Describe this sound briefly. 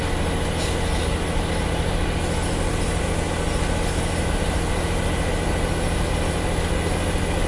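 Scania CN94UB Omnicity bus's rear-mounted diesel engine pulling hard at a steady pitch, heard from inside the passenger saloon along with road and body noise.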